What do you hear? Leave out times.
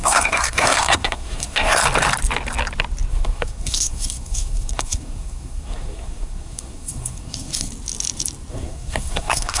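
A gas canister camping stove burning with a steady hiss under a pot. After a sudden change, hard plastic fishing lures and their metal treble hooks rattle and click against each other and the plastic tackle box as they are sorted by hand, in a dense run of small clicks and jangles.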